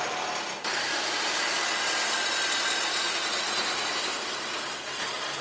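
Craftsman cordless reciprocating saw cutting through metal exhaust tubing clamped in a vise, running steadily with a short break about half a second in.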